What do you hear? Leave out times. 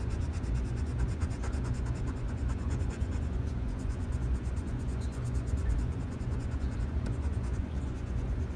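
White colored pencil scratching steadily on art paper in short, repeated strokes as an area is filled in.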